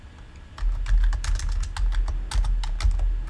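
Typing on a computer keyboard: a quick, uneven run of keystrokes that begins about half a second in and carries on nearly to the end.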